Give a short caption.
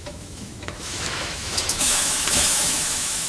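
Light ticking.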